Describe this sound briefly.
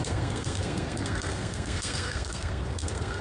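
Small fire of dry twigs crackling.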